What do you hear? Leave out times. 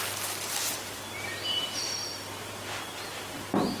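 Background ambience with scattered bird chirps over a steady low hum, broken by a few soft clicks.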